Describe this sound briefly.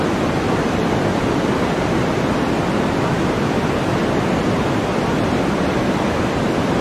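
Steady, even rushing noise of the pink-noise kind, unchanging and without swells: the masking noise track of a subliminal audio.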